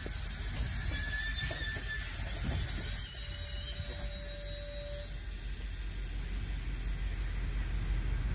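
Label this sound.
train bell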